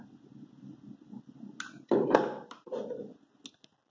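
Handling noise from a plastic panel-mount PID temperature controller: one sharp knock a little over two seconds in as it is put down on a table, followed by a few light clicks near the end.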